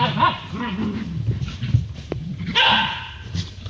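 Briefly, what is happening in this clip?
Doodle dogs barking in play.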